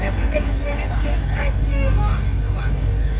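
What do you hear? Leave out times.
Helicopter heard from inside the cabin: a loud, steady low drone from the engine and rotor, with a few steady whining tones running through it.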